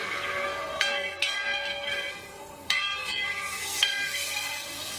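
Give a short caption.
Narrow-gauge steam locomotive No. 12 venting steam in a steady, loud hiss.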